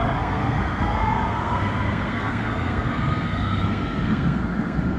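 KVB Stadtbahn light-rail car pulling away from the platform, its traction motors giving a whine that rises steadily in pitch as it accelerates, over a low rumble of wheels on rail.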